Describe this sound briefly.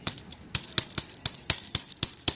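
A steady, high-pitched insect trill runs on without a break.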